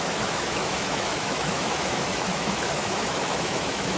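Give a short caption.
Shallow rocky mountain stream rushing and splashing over boulders in small cascades, a steady rush of water.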